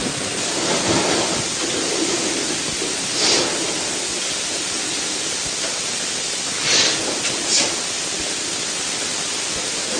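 Steady hiss of room noise, with three brief soft high-pitched rustles about three, six and a half and seven and a half seconds in.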